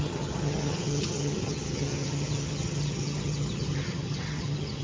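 Steady low rumble of road traffic, with a run of short high falling chirps repeating about four times a second, starting about one and a half seconds in, and a single sharp click about a second in.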